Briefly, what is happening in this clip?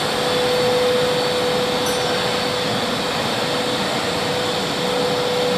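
Electric drive mechanism of a moving nativity scene running steadily.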